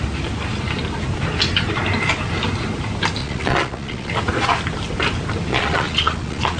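Close-miked chewing of pizza and breadsticks: irregular wet mouth clicks and smacks, with one louder smack about three and a half seconds in.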